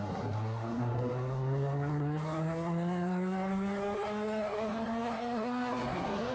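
Toyota MR2 SW20's turbocharged 3S-GTE four-cylinder, fitted with a BorgWarner EFR 6258 turbo, pulling hard on a chassis dyno. The engine note rises steadily in pitch for several seconds, a thin high whine sits above it, and the sound turns rougher around six and a half seconds in.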